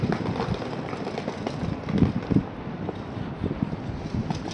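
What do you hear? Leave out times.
Wind rumbling on the microphone of a handheld camera being carried while walking, with irregular low bumps and short knocks from handling, over a steady outdoor hiss.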